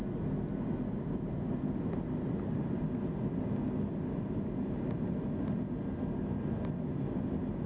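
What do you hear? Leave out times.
Airbus A320 cabin noise on the landing approach: the steady low rumble of the engines and rushing air, heard from inside the cabin, with a faint steady whine above it.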